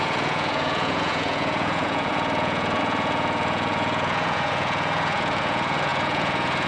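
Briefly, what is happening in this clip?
Lifan 20 hp single-cylinder petrol engine running steadily.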